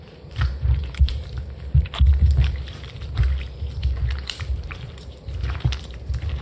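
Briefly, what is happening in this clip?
A hand mixing a wet dough into flour by hand: soft, irregular squelches and crackles, with a few low thumps.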